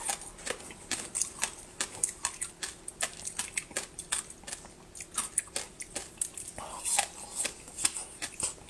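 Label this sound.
chewing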